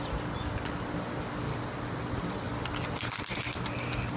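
Plastic Easter egg being pulled apart: a quick cluster of sharp plastic clicks about three seconds in, over faint room tone.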